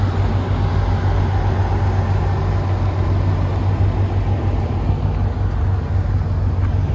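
Car engine and road noise: a steady low hum with no change in pitch.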